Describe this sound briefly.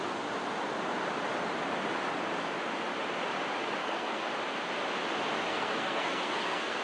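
Small ocean waves breaking and washing onto the shore.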